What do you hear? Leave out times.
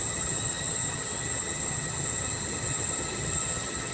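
Forest insects, cicadas, shrilling high and steady, the sound throbbing in a slow, even pulse.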